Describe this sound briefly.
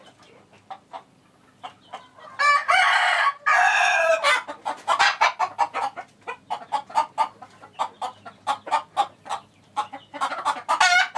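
Rooster crowing several times.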